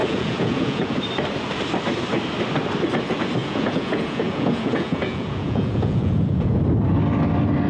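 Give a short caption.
Steam-hauled passenger cars passing close by, wheels clicking over the rail joints with a hiss of steam.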